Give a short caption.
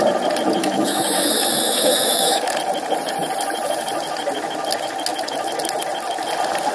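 Scuba diver breathing through a regulator underwater.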